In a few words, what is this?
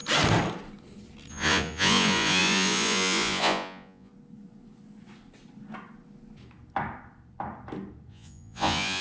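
cordless drill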